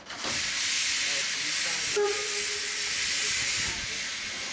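Steam locomotive Torch Lake, an 1873 Mason Bogie tank engine, venting steam in a loud, steady hiss that starts suddenly just after the beginning. A brief pitched sound cuts in about two seconds in.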